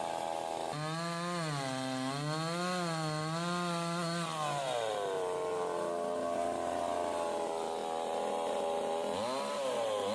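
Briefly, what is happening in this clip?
MIR 8500 two-stroke gasoline chainsaw engine running throughout.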